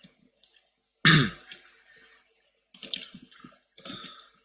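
A person gives one short cough about a second in, with a pitch that drops. A few softer mouse clicks follow near the end.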